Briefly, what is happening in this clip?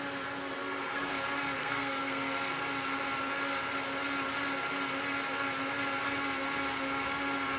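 Silver Crest heavy-duty blender running steadily, its motor whining as it blends a runny cake batter.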